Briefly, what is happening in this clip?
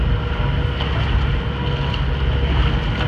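Workboat engine running steadily under load while towing a large log through the water, with wind buffeting the microphone.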